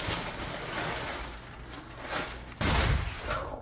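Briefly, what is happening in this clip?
Cardboard box and its packaging being opened and handled, rustling and crinkling, with a few sharper crackles.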